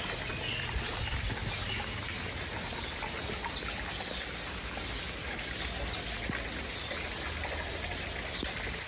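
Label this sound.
rain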